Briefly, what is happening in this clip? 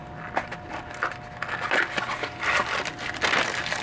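A freewheel sprocket being unboxed and unwrapped by hand: a few knocks of parts set down on the bench.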